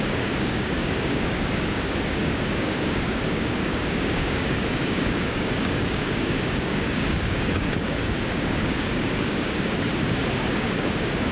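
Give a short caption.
Steady, even rushing of the Big Sioux River's waterfalls and rapids, strongest in the low range.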